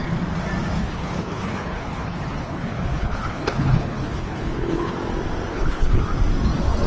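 Road traffic passing on a highway: cars, motorcycles and a truck going by, with a low rumble growing louder near the end.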